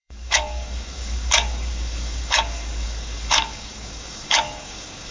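A clock ticking evenly, one tick a second, each tick with a short metallic ring, over a faint low hum.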